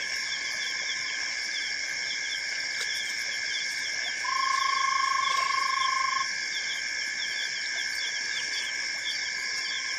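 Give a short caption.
Night chorus of frogs and insects at an African waterhole: a dense, steady high-pitched trilling.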